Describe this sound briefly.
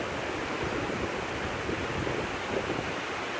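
Sea surf washing onto a sandy beach in a steady rush, with wind buffeting the microphone in uneven low rumbles.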